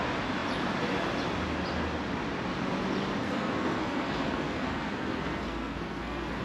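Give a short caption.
City street ambience: steady traffic noise from passing vehicles.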